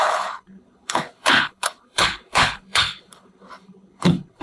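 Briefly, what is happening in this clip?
Small magnetic balls clicking sharply as they snap together and are pressed into place, many clicks at an uneven pace. There are a few short stretches of rustling as the strips of balls are handled.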